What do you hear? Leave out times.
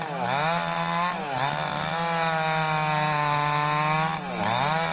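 STIHL MS 881 two-stroke chainsaw at full throttle, cross-cutting a thick teak log. The engine holds a high, steady pitch, dipping briefly several times as the chain bites into the wood.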